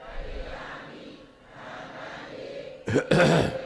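A man clears his throat loudly about three seconds in, after a stretch of faint murmuring.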